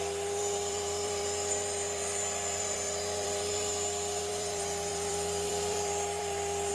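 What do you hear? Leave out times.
Electric 500-size RC helicopter with a Castle 1800 kV brushless motor spooling up.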